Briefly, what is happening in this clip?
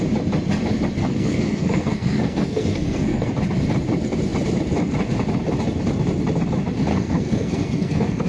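The Transcantábrico, a locomotive-hauled train of passenger coaches, passes close by on the rails.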